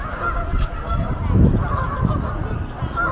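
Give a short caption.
A flock of geese honking repeatedly from the river, many short calls overlapping, over a steady low rumble.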